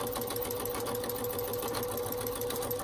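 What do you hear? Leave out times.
Singer portable sewing machine running with a ruffler foot attached, gathering fabric into medium ruffles.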